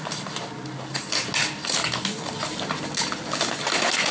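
Plastic blister packaging and a cardboard sleeve being handled and pulled apart: scattered clicks and crinkles, sparse at first and busier toward the end.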